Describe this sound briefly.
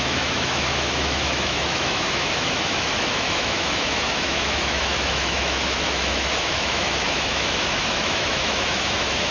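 Steady rushing of water: a shallow stream running across a floor and pouring over a small cascade.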